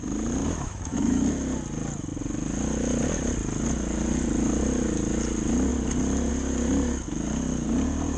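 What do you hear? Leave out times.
Dirt bike engine running and revving under load on a rocky uphill climb, the pitch rising and falling with the throttle.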